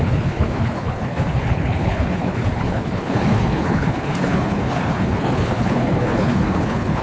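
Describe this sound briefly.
Steady low outdoor background rumble with some wind noise on the phone microphone, and a few faint clicks.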